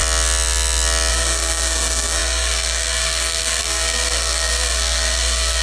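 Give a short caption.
Andis five-speed electric dog clipper with a size 40 blade running with a steady, even buzz while trimming the hair from between a dog's paw pads.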